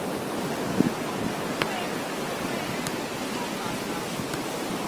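Steady rushing beach ambience of surf and wind, with faint voices and a couple of brief soft knocks about one and two seconds in.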